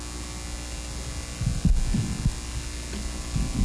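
Steady electrical hum and buzz from the church sound system. From about two seconds in come loud, low thumps and rumbles as the lectern microphone is bumped.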